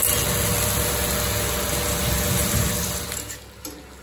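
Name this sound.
frying food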